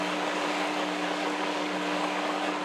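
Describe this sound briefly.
Blendtec countertop blender running steadily at one pitch, puréeing a thick mix of cooked beets, plums and banana.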